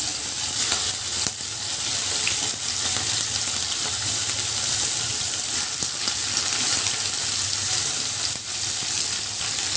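Large shell-on prawns sizzling in hot oil in a frying pan as they are laid in one by one for a light fry; a steady hiss with scattered small pops.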